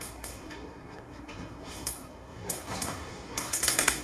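A few light clicks and taps, with a quick cluster of them about three and a half seconds in. Just before the end a heavy-duty high-velocity dog dryer switches on and spins up, a low steady hum under a rising rush of air.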